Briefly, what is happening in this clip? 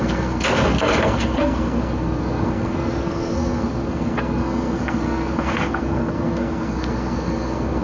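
JCB backhoe loader's diesel engine running at a steady pitch while the backhoe digs into a pile of crushed stone ballast.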